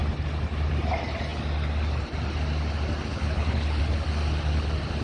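Wind rumbling on the phone's microphone over the steady hiss of fountain jets splashing.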